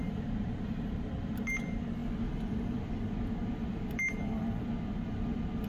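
Short beeps from a JRC marine radar display as digits are clicked on its bearing-adjustment keypad, four in all, the last two the loudest. A steady low hum runs underneath.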